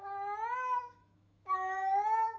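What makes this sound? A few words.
cat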